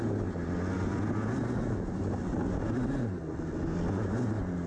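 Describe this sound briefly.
Yamaha Blaster ATV's two-stroke single-cylinder engine under way on a dirt trail, revving up and easing off again and again as the throttle is worked.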